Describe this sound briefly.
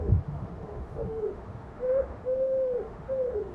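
A pigeon cooing repeatedly in phrases of a few notes.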